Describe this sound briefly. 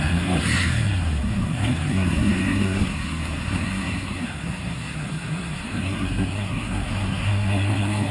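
Quad engine running and revving in a deep muddy water hole, the note rising and falling as the ATVs work around a stuck Can-Am 500.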